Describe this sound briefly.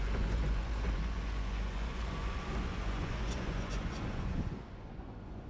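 Loud travel noise on the move: wind rushing over the action camera's microphone over a deep rumble of the rough road.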